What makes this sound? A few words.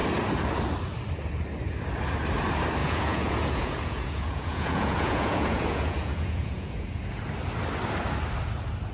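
ocean waves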